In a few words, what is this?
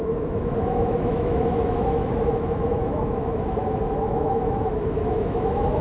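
drone music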